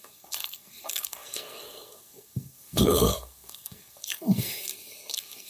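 A man's mouth chewing and smacking with short clicks, then a loud burp about two and a half seconds in and a smaller one a little over a second later.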